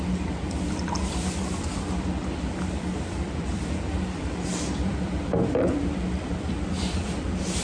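Beer poured from a glass bottle of Kirin Lager into a glass, foaming up as it fills. Two sharp knocks about five and a half seconds in, over a steady low hum.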